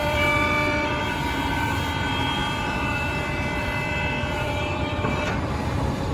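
Spindles of a Woodmaster WM-2800-S2R4 four-spindle CNC drilling and milling machine whining at several steady pitches, which shift now and then over a steady machine noise, as it machines a wooden frame. About five seconds in, the whine fades and the noise carries on.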